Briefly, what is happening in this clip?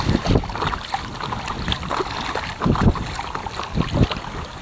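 Choppy river water slapping and splashing against an inflatable stand-up paddleboard and its paddle as it is paddled along.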